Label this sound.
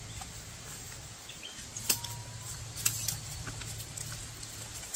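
ambience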